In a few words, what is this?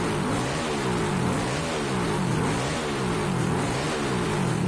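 scooter engine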